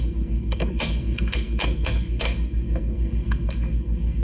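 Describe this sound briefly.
Irregular light clicks and taps from a nail polish bottle and brush being handled as toenails are painted, over a steady low electrical hum.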